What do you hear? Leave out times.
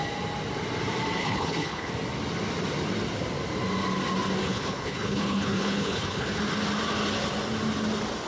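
Great Western Railway Class 387 Electrostar electric multiple unit pulling away along the platform.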